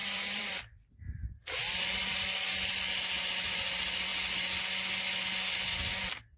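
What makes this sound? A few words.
drill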